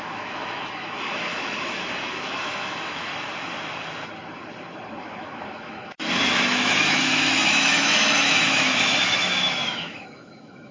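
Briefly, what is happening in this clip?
City bus engine running in street traffic.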